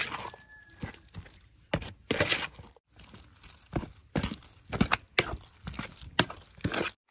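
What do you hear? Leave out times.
Wooden spatula slapping and knocking through minced pork in a metal bowl as it is mixed, in irregular sharp knocks.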